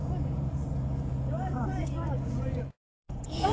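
Vehicle engine running with a steady low hum, faint voices over it. The sound cuts out completely for a moment about two and a half seconds in, then resumes.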